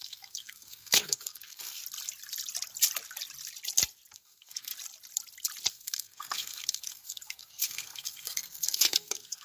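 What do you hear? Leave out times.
Water splashing and dripping as whole tilapia are rubbed and rinsed by hand in a bowl of water, with irregular sharp splashes throughout.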